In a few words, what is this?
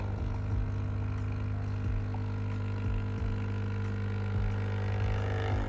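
espresso machine pump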